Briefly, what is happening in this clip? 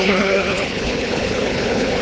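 Farm tractor's diesel engine running steadily while towing a spring-tine cultivator over tilled soil.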